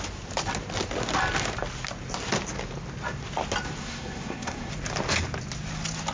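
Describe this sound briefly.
A bunch of keys jangling and clinking, with a run of small, irregular metallic clicks as they are handled.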